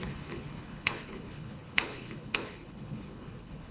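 Sharp metallic clicks from a gear pump's shaft coupling as its sleeve is turned and shifted by hand to check that it moves freely: three distinct clicks, about a second in, near two seconds and half a second later, with a few faint ticks before them.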